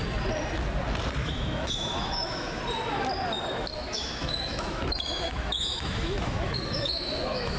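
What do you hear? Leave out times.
A basketball being dribbled on a hardwood gym floor during a game, among players' and spectators' shouts, with the sound echoing in the large hall.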